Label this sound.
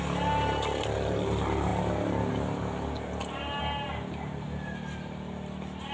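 farm animal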